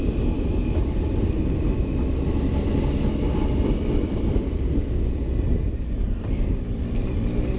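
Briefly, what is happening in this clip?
Adventure motorcycle engine running under way off-road, its pitch rising and falling several times with throttle and gear changes, over a steady low rumble.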